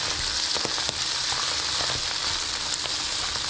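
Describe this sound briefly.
Butter-fried rice with scrambled egg sizzling in a nonstick skillet, a steady frying hiss, as a spatula stirs through it with scattered light clicks and scrapes. The egg is cooking through in the hot rice.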